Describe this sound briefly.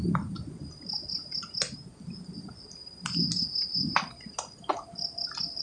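Insects, crickets by the sound, chirping in a steady high pulsing trill.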